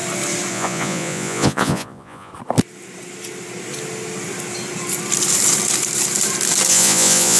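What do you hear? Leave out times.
Automatic car wash heard from inside the car: water spray and soapy cloth strips swishing and slapping over the car, over a steady machinery hum.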